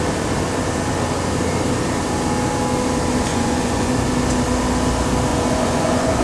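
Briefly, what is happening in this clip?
Steady mechanical hum and noise, with a few faint steady tones underneath.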